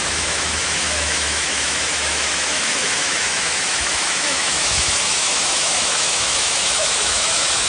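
Kuzalan waterfall's water falling over the cliff: a steady, continuous rush of water. A few low thumps come about halfway and near the end.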